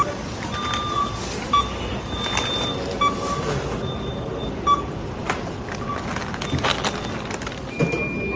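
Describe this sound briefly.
Supermarket checkout barcode scanner beeping repeatedly as items are scanned, over steady store noise, with knocks and rustles of goods being handled.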